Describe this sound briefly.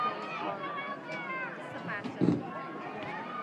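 Spectators shouting and cheering the runners on as an 800 m race gets under way, many voices overlapping.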